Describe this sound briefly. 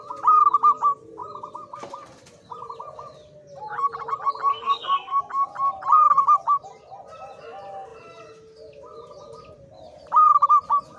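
Male zebra dove (perkutut) singing.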